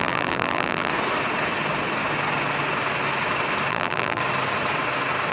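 Steady running noise of a heavy vehicle with a faint low engine hum, which stops abruptly near the end.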